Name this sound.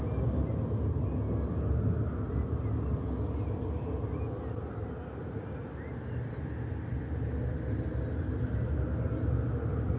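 rumble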